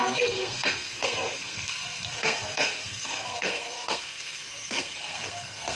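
Slotted metal spatula scraping and knocking against a wok, about nine sharp strokes at an uneven pace, over the steady sizzle of onions and tomatoes frying in oil.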